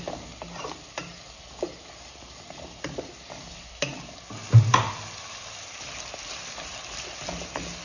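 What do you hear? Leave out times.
Chopped vegetables frying in olive oil in a pot, with a steady sizzle, while a wooden spoon stirs and scrapes them. Short clicks and knocks come as carrots, potatoes and chiles are tipped in and the spoon strikes the pot.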